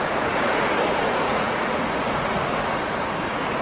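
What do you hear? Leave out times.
Jet noise from an Airbus A380's four Engine Alliance GP7270 turbofans as the airliner rolls along the runway: a steady rushing noise that holds level throughout.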